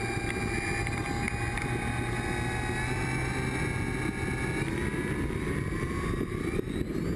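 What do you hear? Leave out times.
TBS Discovery quadcopter's DJI electric motors and propellers, heard from the GoPro on its frame.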